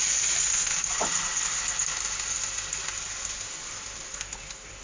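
Butter and besan (gram flour) batter sizzling in a hot non-stick pan as the batter is poured in and spread with a steel ladle; the sizzle fades steadily over the few seconds, with a few light ticks.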